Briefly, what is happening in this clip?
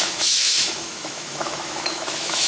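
A metal ladle stirring boiling snakehead fish soup in an aluminium pot.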